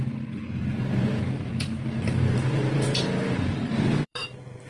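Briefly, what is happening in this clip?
A spoon clinking against dishes: a few light clicks.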